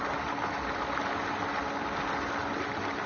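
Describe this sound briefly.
Water pump outlet pipe pouring a heavy jet into a round stone tank, a steady rushing splash of churning water with a constant hum underneath.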